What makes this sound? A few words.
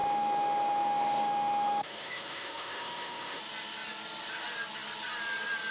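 electric drill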